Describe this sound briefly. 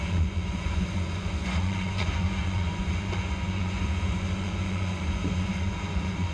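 Same Iron 150 tractor engine running steadily under load, driving a Krone EasyCut 3201CV disc mower cutting grass: a loud, even low drone with steady higher tones from the spinning mower drive.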